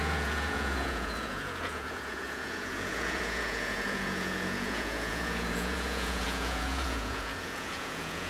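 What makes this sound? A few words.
car engine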